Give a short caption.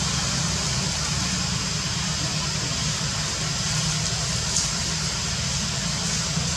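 Steady low outdoor background rumble, with a few faint short clicks scattered through it.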